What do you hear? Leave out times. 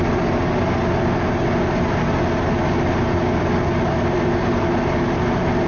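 MARC diesel locomotive running steadily with a deep, even engine hum.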